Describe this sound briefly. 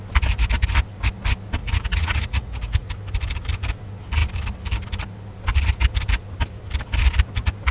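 Computer keyboard being typed on, a fast run of key clicks that eases off briefly a couple of times.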